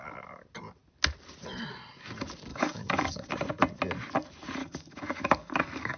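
Handling noise from a gloved hand rubbing and bumping the phone. There is a sharp click about a second in, then a busy run of irregular clicks, scrapes and rustles.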